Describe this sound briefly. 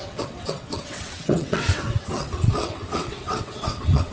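Large steel tailor's shears snipping through shirt fabric on a cutting table, cutting out the front panel along a chalk line.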